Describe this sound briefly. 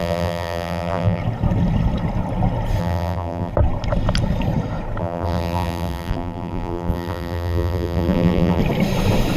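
Scuba diver breathing underwater through a regulator: recurring hissing inhalations alternate with bubbling exhalations.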